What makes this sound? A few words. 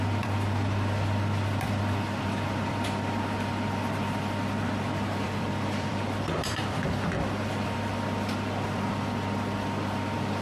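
spoon and pan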